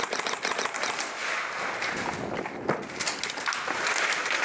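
Airsoft guns firing: a fast run of sharp cracks, about eight a second, in the first second. Scattered single shots follow over a noisy background.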